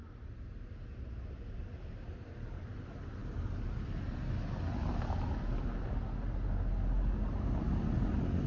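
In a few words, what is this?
motor vehicle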